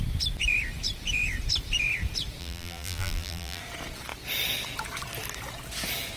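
A bird calling: a run of about five short, falling chirps roughly half a second apart. Two brief hissing noises follow later.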